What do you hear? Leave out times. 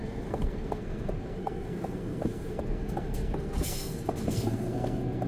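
A car driving, heard from inside the cabin.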